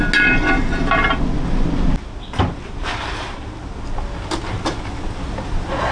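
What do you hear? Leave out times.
Dishes and utensils clinking and knocking in irregular bursts, several strikes with a short metallic ring.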